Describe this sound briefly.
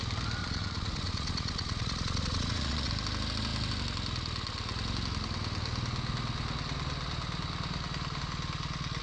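BMW GS motorcycle engine running at low revs as the bike rolls slowly into a parking spot and stops, with an even, fast pulse.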